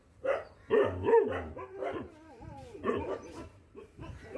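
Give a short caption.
Newborn Rajapalayam puppies crying: many short, high yelps and squeals at irregular intervals.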